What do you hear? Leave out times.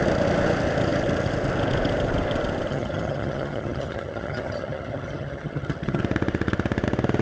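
Small motorcycle engine running under way.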